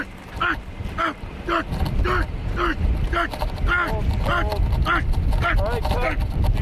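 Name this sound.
man grunting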